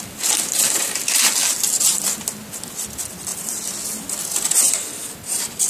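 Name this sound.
leaves rustling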